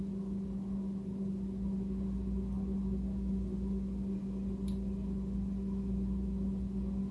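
Steady low background hum of room tone, with a single faint click about four and a half seconds in.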